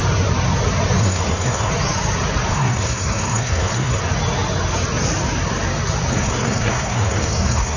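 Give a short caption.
Steady high-pitched drone of forest insects, with faint short falling chirps now and then and a low rumble underneath.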